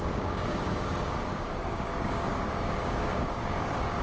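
Motorcycle riding at road speed in traffic: a steady rush of wind and road noise on the rider's microphone, with the engine running underneath.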